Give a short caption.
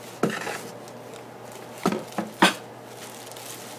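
Unboxing a stainless steel gooseneck kettle: scattered knocks and clacks of a cardboard box and the metal kettle being handled.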